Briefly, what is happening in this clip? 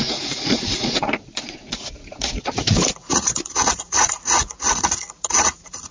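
Bench chisel paring beech by hand: a run of short, uneven scraping and slicing strokes as thin shavings come off the curved edges of a wooden plane body.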